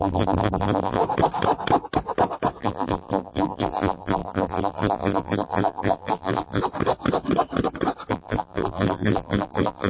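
Metal nail file of a pocket multi-tool rasping back and forth across the edge of a counterfeit Silver Eagle coin in quick strokes, about five a second, stopping near the end.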